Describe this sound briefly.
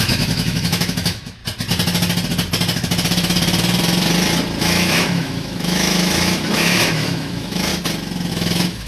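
1984 Honda Shadow 700's V-twin engine running and revving unevenly, with several brief stumbles.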